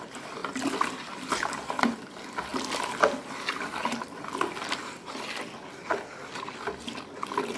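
Water pouring in a thin stream from a plastic jug into a plastic basin of foamy soap mix while a spatula stirs it, with small irregular splashing clicks.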